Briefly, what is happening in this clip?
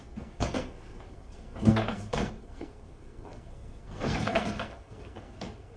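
Handling of a flexible corrugated plastic tube and plastic hive parts.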